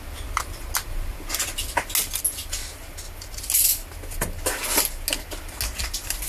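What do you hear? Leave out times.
Irregular small clicks and short scrapes of a metal spudger and screwdriver against a smartphone's plastic inner cover and frame as the cover is unscrewed and pried free of its clips.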